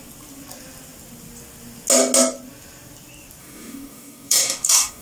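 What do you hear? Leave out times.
Stainless steel cooking pans and utensils clanking against each other.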